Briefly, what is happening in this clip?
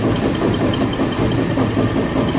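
A machine running steadily, a continuous rumble with no separate strokes, starts or stops.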